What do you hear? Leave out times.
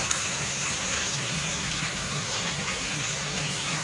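Whole safi (rabbitfish) frying in hot oil in a frying pan: a steady sizzle and crackle.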